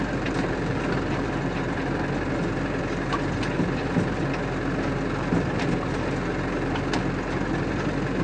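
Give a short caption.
Massey Ferguson 265 tractor's three-cylinder Perkins diesel engine running steadily while it works with a mounted sprayer.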